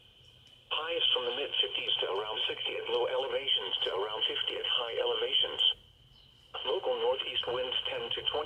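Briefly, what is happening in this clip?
A weather forecast read over the radio.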